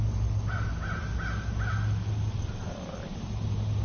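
A crow cawing four times in quick, even succession, starting under a second in, over a steady high-pitched insect drone.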